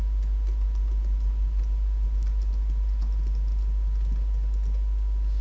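Typing on a computer keyboard: light, irregular keystrokes, over a steady low electrical hum.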